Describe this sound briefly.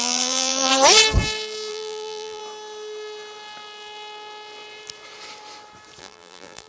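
AR Pro FPV flying wing on iNav autolaunch.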